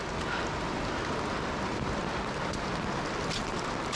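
A steady watery hiss, with a few sharp scuffs of footsteps on a wet, leaf-covered rocky trail.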